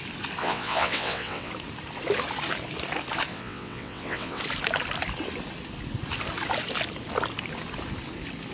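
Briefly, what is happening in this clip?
Shallow water splashing and trickling irregularly, with many small sharp splashes, stirred by wading and by hands groping inside a bamboo polo fish trap.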